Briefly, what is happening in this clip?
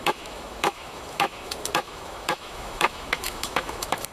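Wooden club striking the back of a blade to baton it into a stick of dry hazel wood, about a dozen sharp knocks.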